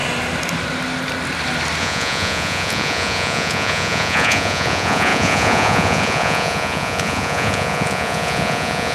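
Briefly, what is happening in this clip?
Heavy diesel mining machinery running steadily: an excavator and trucks loading coal.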